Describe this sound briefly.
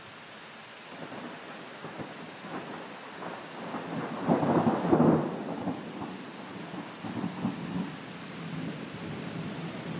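Steady rain falling.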